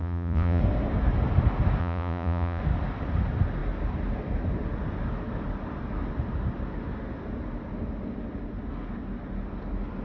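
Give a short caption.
Audi A8 saloon driving past on a road: engine and tyre noise.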